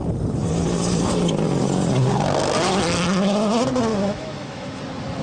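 WRC Rally1 cars' turbocharged four-cylinder engines at full throttle on a gravel stage, the revs climbing and dropping through quick gear changes over a hiss of tyres on loose gravel. About four seconds in, the sound drops suddenly, and another car's engine comes up loud near the end.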